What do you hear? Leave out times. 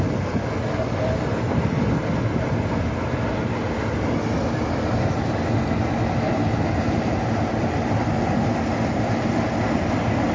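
Sugarcane harvester and the John Deere tractor hauling its cane wagon working side by side: a loud, steady drone of engines and machinery that stays even throughout.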